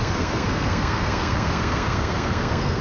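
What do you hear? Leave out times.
Steady rushing of a fast river current, an even wash of water noise that holds at one level throughout.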